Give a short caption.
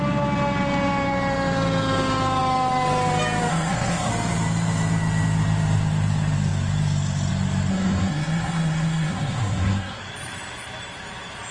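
Fire engine siren winding down in one long, slow falling whine, over the low steady running of the apparatus's engine.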